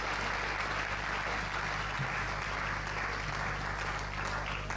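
Large congregation applauding in a big hall, the clapping thinning out and dying down near the end.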